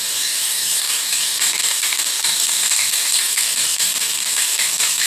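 Krylon aerosol spray paint can spraying continuously, a steady hiss, with quick irregular ticks joining in about one and a half seconds in.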